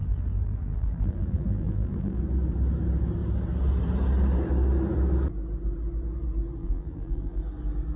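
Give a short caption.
Diesel engine of a small wheel loader running, a steady deep rumble.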